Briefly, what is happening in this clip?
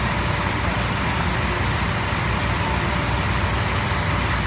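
Concrete mixer truck running with its drum turning: a steady, even rumble.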